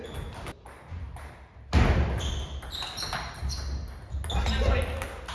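Table tennis rally: the celluloid-type hardball ticking off bats and table, with heavy footfalls on the wooden floor and short high squeaks of shoes.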